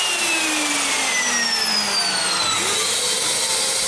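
Workshop vacuum extractor running with a steady hiss, while a motor's whine falls slowly in pitch over about three seconds.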